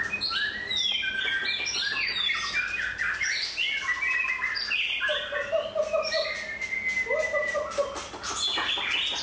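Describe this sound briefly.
White-rumped shamas singing from hanging cages: a continuous stream of varied whistled phrases, rising and falling glides and quick chattering notes.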